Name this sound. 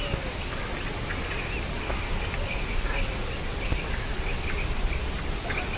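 songbird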